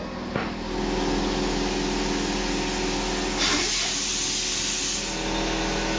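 Compressed air hissing from an air-hose chuck on the valve stem of a Hoosier dirt racing tire being inflated, one strong burst of about a second and a half near the middle, over a steady machine hum. A single short knock comes just after the start.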